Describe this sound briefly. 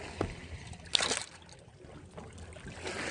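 Sea water sloshing beside a boat as a hooked Spanish mackerel is brought to the surface.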